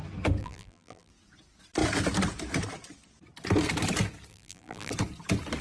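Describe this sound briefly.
Splashing and knocking of live flatfish and water against stainless steel tanks and a sink: a run of short, loud clatters and splashes that start and stop abruptly.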